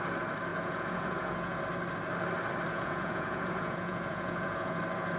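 Small bench lathe running steadily at full speed with a held motor whine, as the cutter takes small passes to turn a cue's ferrule down to size.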